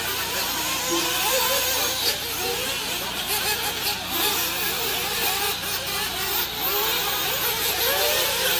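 Several nitro RC buggy engines racing around a track, their high-pitched whines overlapping and rising and falling as the cars accelerate and brake.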